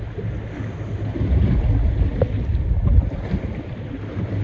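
Wind gusting on the microphone, a low uneven rumble, over the wash of open-ocean waves around a drifting boat.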